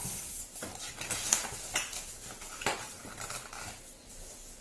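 Paper pages of a picture book being handled and turned, a few faint soft rustles and taps.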